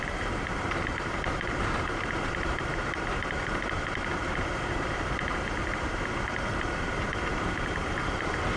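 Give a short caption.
Yamaha DragStar Classic V-twin motorcycle on the move at a steady pace: an even engine and road noise with frequent sharp ticks scattered through it.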